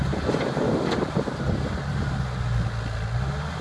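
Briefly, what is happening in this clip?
Crawler track loader's diesel engine working steadily, its pitch rising and falling several times as it is throttled up and down under load, with a few sharp knocks from the machine.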